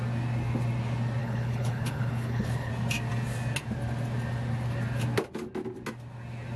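Steady electric motor hum, dipping for a moment about five seconds in, with a few light metallic clicks as a screwdriver works a screw on the sheet-metal bracket of a vending machine's evaporator coil.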